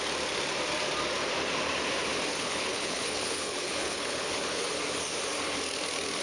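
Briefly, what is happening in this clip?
Several go-kart engines running together around an indoor karting track, a loud, steady drone inside the hall.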